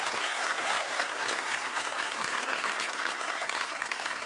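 A large crowd applauding, the dense clapping easing off gradually.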